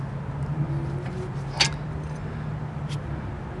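Steel-backed disc brake pads clicking as they are handled, one sharp click a little under two seconds in and a fainter one about three seconds in, over a low steady hum.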